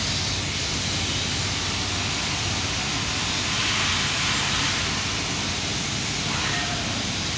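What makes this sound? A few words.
aerosol spray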